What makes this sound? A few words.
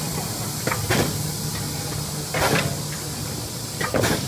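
wrapping machine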